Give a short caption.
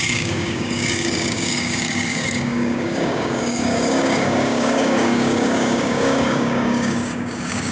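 Wood lathe running, with a turning tool scraping and cutting the spinning wood in a hissing rasp over the steady motor hum.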